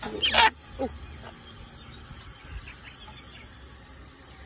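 A chicken held in someone's hands gives one loud, short squawk about half a second in and a brief weaker cry near a second in.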